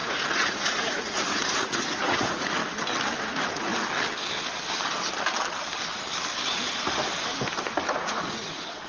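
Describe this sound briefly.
Outdoor ice hockey in play: skate blades scraping and hissing on the ice, with many sharp clacks and knocks of sticks and puck, and players' voices calling out.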